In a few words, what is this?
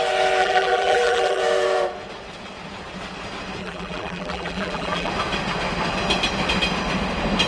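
steam train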